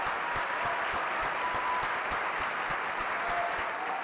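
Audience applauding: dense, steady clapping from many hands at the close of a performance.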